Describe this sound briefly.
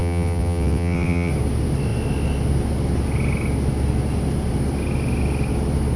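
Frogs calling at night.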